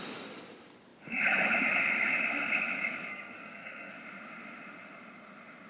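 A short breath, then about a second and a half in a long ujjayi breath, hissing through a narrowed throat, that fades away over several seconds.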